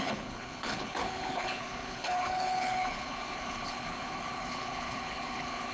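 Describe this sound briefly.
Puffed rice cake machine running its automatic cycle.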